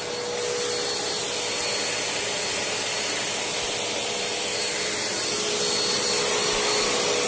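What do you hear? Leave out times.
Upright vacuum cleaner running steadily as it is pushed over a rug.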